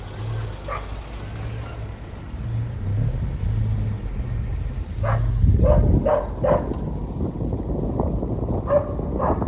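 A car drives along a road with a steady low engine and tyre rumble. A dog barks several times in quick succession about halfway through, and twice more near the end.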